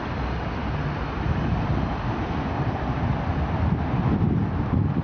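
Steady outdoor background noise of road traffic, a continuous hum and rumble with no distinct events.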